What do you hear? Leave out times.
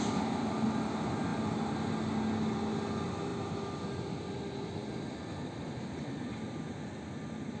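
WAP-5 electric locomotive hauling a rake of LHB coaches past on departure.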